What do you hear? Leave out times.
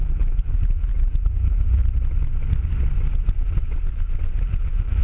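Ford Mustang engine and tyres on a wet track, heard inside the cabin at speed: a steady, loud, low drone.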